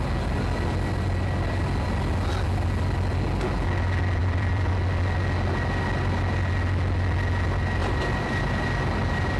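Steady low drone of ship engines and machinery, with a thin, steady high whine over it.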